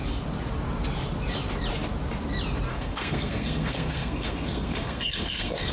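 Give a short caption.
Trainers stepping and scuffing on patio paving stones during footwork.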